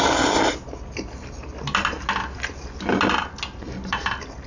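A loud slurp of instant ramen noodles that ends under a second in, then chewing with a few sharp, wet smacks and clicks at irregular intervals.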